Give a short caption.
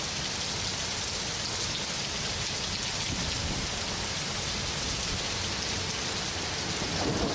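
Heavy thunderstorm downpour: rain hissing down steadily and hard.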